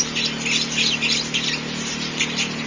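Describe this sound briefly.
Fischer's lovebirds chirping and chattering in rapid, high, short calls that keep up throughout, over a steady low hum.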